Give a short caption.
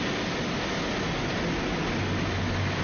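Automatic rollover car-wash machine running: a loud, steady rushing noise with a low hum underneath.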